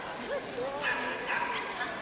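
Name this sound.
dog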